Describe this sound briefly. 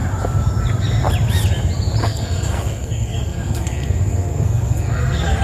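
Countryside ambience.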